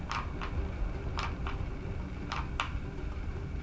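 Plastic trigger of a hot glue gun clicking as it is squeezed and released, three pairs of short clicks about a second apart, while the glue is slow to come out.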